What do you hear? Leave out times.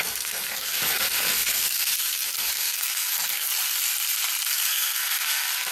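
Kimchi fried rice with shrimp sizzling in a nonstick frying pan as it is stirred, with the spoon clicking and scraping now and then.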